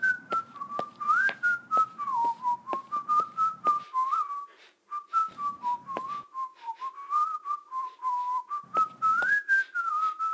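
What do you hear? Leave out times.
A person whistling a wandering, carefree tune, over frequent light clicks.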